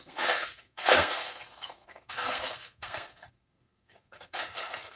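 Loose plastic Lego bricks rattling and clinking in several short bursts, as pieces are rummaged through.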